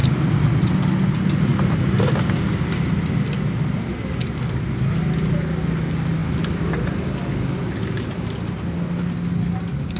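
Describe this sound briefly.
A steady low rumble, like an engine or traffic, with scattered small clicks of cats crunching dry kibble close by.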